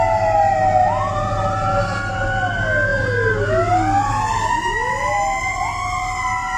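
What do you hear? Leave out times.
Several fire truck sirens wailing at once, out of step with one another.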